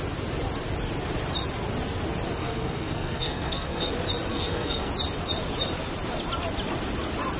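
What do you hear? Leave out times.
Steady high-pitched drone of insects in grassland.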